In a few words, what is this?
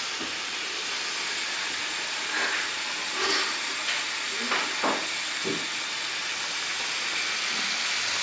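tap water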